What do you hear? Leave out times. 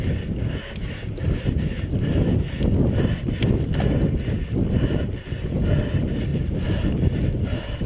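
Mountain bike ridden fast over a rough, bumpy forest trail, heard close up: a continuous low rumble of wind buffeting the microphone, with frequent knocks and rattles from the bike jolting over the ground.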